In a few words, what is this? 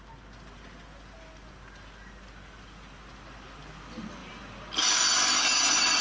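electric bell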